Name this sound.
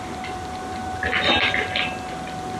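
kitchen handling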